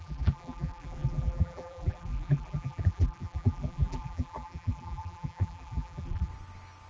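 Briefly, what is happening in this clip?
Low, muffled thumping and rumbling in irregular clusters with short quiet gaps, over a faint steady high tone.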